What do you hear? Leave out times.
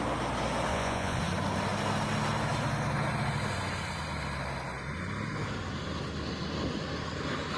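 Pickup truck engine revving up and falling back several times while it drags a jon boat with a rider in it across the ground, over a steady rushing noise.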